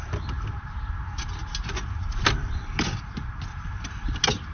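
Sharp knocks and scrapes as an airbox heat shield is worked into place in a car's engine bay, with the three loudest knocks in the second half, over a steady low rumble.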